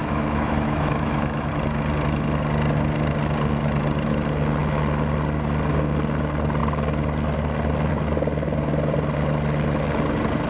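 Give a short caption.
Two police helicopters flying in low and hovering close, their rotors and turbine engines loud and steady, with a constant low hum under the rotor noise.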